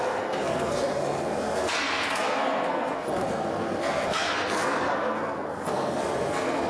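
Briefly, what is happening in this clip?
Skateboard wheels rolling on a concrete floor, with several thuds and slaps as flatground tricks are popped and landed.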